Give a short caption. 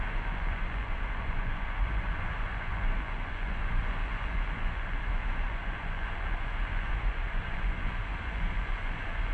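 Passenger train in motion, heard from inside the carriage: steady rumble and rolling noise of wheels on the rails, unchanging throughout.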